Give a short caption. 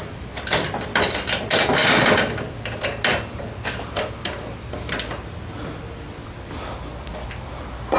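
Metal lathe parts of a 1954 Shopsmith Mark V being handled and fitted onto the machine: scattered clanks, knocks and scrapes.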